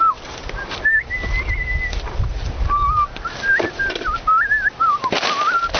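A wavering whistle that slides up and down between about 1 and 2 kHz, held in long phrases. Sharp knocks of a hoe chopping into the soil come through under it, over a low rumble.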